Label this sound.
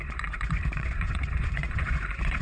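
bicycle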